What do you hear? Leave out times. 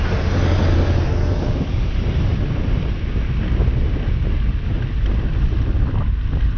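Wind buffeting the microphone of a camera on a moving bicycle, a steady low rumble with road noise.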